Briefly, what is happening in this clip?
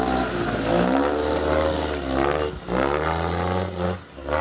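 Land Rover Discovery TD5's five-cylinder turbodiesel revving up and down again and again as it crawls over mud and rock, with a few sharp knocks along the way.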